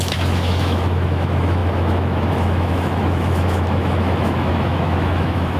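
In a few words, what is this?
ambience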